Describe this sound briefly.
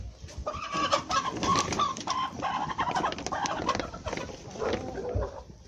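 Chickens calling in the yard.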